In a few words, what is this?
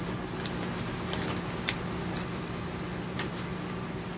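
paper bag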